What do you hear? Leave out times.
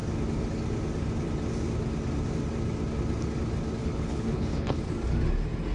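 Volvo B7TL double-decker bus under way, its 7.3-litre D7C diesel and ZF six-speed Ecomat automatic gearbox giving a steady low rumble.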